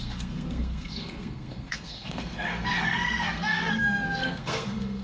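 A rooster crowing once, a long call of about two seconds that sags slightly in pitch near its end. A single sharp click comes just before it, a little under two seconds in.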